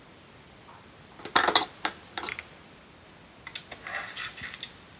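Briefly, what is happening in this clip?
Scattered clicks of keys being pressed on a small tablet keyboard.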